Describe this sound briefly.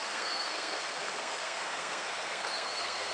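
Shallow river running over a pebble bed: a steady, even rush of water, with a faint high tone coming and going.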